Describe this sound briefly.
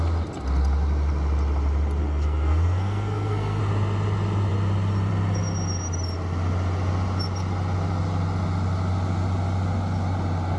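Komatsu D53A crawler bulldozer's diesel engine running steadily under load as it pushes soil with its blade.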